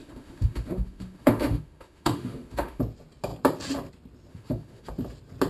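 Plastic pipe and plastic elbow fittings knocking and clacking as they are handled on a wooden workbench, in a quick, irregular string of sharp knocks, about two or three a second.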